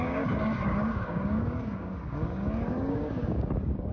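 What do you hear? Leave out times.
JZ-swapped Nissan S13 drifting: its engine revs rise and fall again and again as the rear tyres spin and squeal.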